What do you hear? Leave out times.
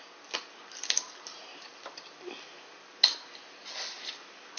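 Crab legs being eaten by hand.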